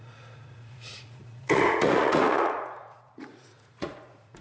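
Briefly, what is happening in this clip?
Claw hammer driving the nails of a wooden carpet tack strip into a wood floor.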